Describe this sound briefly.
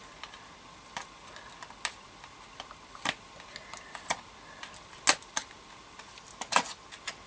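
Hands handling small items and packaging: scattered light clicks and taps at irregular intervals.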